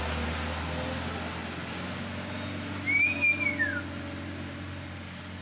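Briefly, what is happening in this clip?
Sirtu bird whistling.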